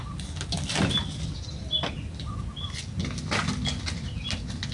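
Kittens scrabbling and scuffling on concrete and a cardboard box: light scratches and taps, with a sharp knock about three and a half seconds in. A bird chirps in short high notes about once a second behind them.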